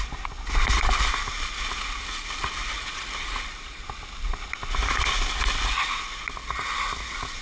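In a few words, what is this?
skis on snow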